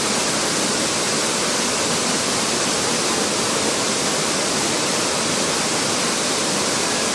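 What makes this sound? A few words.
waterfall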